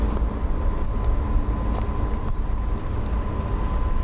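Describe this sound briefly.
The Ghan passenger train rolling slowly past.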